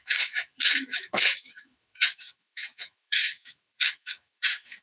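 Pepper being sprinkled over the dish: a run of short, dry rasping bursts at uneven intervals, with one light knock about one and a half seconds in.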